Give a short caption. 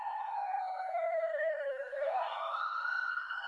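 Two police sirens on the wail setting, their slow rising-and-falling tones overlapping and growing steadily louder as they approach.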